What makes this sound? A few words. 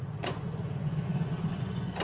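car engine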